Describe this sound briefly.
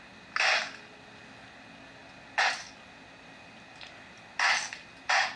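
A flashlight beating on a Dell laptop, heard played back through a laptop's small speakers. There are about ten hard blows.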